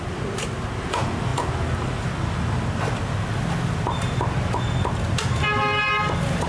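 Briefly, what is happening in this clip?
Meat cleaver chopping crisp-skinned roast pork on a thick wooden block, in scattered sharp strokes over a steady rumble of street traffic.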